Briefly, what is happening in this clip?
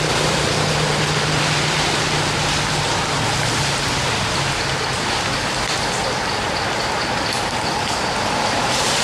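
Steady outdoor background hiss with faint, indistinct voices in the distance.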